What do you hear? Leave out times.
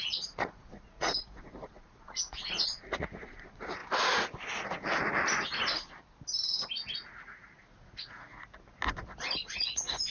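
European goldfinches chirping in short high twitters and quick trills, in several bursts.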